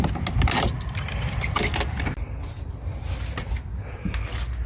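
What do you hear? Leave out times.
Metal door hasp and padlock rattling in a quick run of clicks.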